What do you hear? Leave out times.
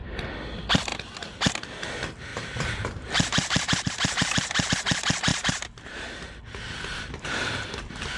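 Airsoft rifle shooting: scattered single shots.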